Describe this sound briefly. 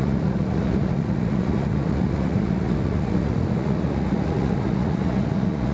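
Steady cabin noise of a Boeing 777-300ER on approach, heard from inside the cabin over the wing: a deep rumble of airflow and its GE90 engines, with faint engine tones that shift in pitch a few times.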